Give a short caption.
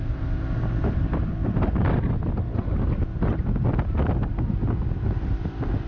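Evinrude 200 HO two-stroke outboard running at high speed, pushing a RIB hull through the water, with wind buffeting the microphone and rushing spray. The sound changes abruptly several times.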